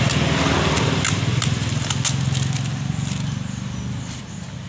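Thin plastic bag crinkling and tearing as it is pulled off a seedling's root ball, a few sharp crackles in the first two and a half seconds. Under it a steady low engine hum that fades away toward the end.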